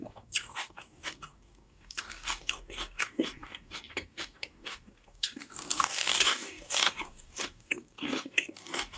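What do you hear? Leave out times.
Crisp lettuce leaves being bitten and chewed.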